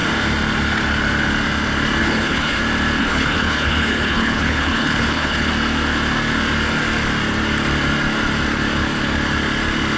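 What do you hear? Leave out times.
ATV engine running while riding along a sandy track, its pitch rising and falling slowly with the throttle.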